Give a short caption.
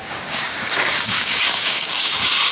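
Rustling, scraping and scuffing as a foot is worked into a sandboard's strap binding and the board shifts in the sand, with a few short clicks.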